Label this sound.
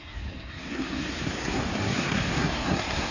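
drone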